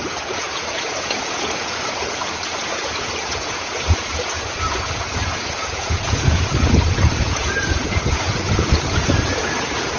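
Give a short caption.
Brown floodwater rushing down a flooded road in a steady, even rush of running water.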